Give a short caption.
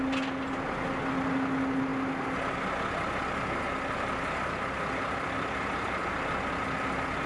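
Military truck crane's diesel engine running steadily while it hoists a load.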